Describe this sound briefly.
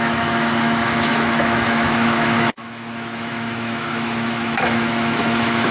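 Shrimp, onion, pepper and grated carrot sizzling in a frying pan while being stirred with a wooden spatula, with a few sharp clicks from the spatula against the pan. The sizzle breaks off and restarts several times at cuts, growing louder within each stretch, over a steady low hum.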